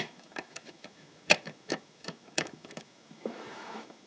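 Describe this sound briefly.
Custom-pinned Yale euro cylinder lock being picked.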